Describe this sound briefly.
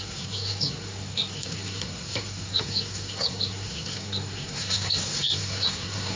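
Brood of newly hatched Japanese quail chicks, with a few chicken chicks among them, peeping continually in many short, high cheeps over a steady low hum.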